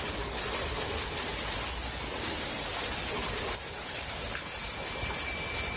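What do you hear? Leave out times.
Motorised crab ride-on toy running with a steady, dense mechanical rattle.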